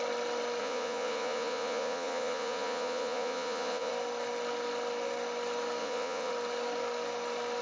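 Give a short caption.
Sherline mini mill's spindle running steadily while an end mill cuts a step into a steel block: a steady whine over the hiss of cutting.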